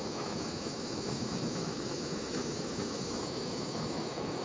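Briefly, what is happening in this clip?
Handheld gas torch burning with a steady hiss, its flame played over glue-lined heat-shrink tubing on a jumper cable lug.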